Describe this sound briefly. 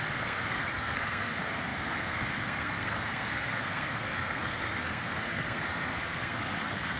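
River water flowing steadily over a low rock weir and around stones, an even, unbroken hiss of running water.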